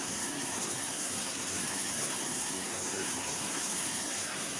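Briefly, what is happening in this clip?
Yanmar AW70V rice combine harvester's diesel engine and machinery running steadily and loudly.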